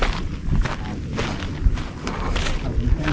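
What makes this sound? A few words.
footsteps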